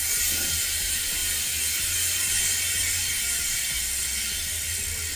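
Freehub of a Vicino alloy 20-inch (451) rear wheel ratcheting as the wheel spins freely, its pawl clicks running together into a loud, shrill buzz that starts suddenly and eases slowly as the wheel slows. It is this loud with no cassette fitted yet.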